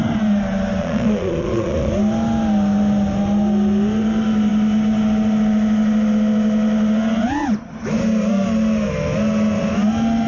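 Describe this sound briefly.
Brushless motors and propellers of a 5-inch FPV quadcopter (iFlight Xing 2207 1800KV motors), heard loud from the onboard camera, their buzzing pitch sliding up and down with throttle.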